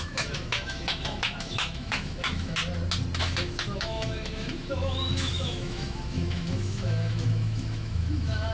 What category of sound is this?
Soundscapes > Other